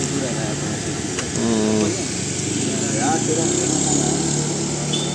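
Several people talking in the background, with the steady low running of a motorbike engine.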